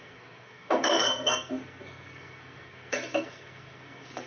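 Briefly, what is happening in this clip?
Glass mason jars clinking and knocking against one another, the table and a large glass jug as they are picked up and emptied into it: about six short clinks, each with a slight glassy ring.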